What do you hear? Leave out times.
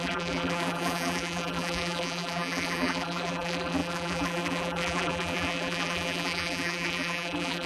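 Caterpillar 385C hydraulic excavator's diesel engine running steadily while it digs, over a constant background of site and street noise.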